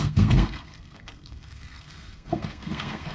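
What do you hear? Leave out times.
Plastic bag rustling and cardboard and packing insert scraping as a DeWALT miter saw is lifted out of its box.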